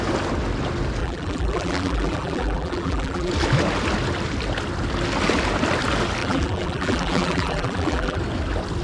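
Steady wind and water noise, heaviest at the bottom end, with a faint hum that comes and goes.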